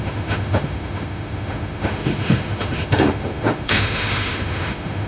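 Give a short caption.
Plastic pet brush drawn through a cat's fur in faint, scratchy strokes.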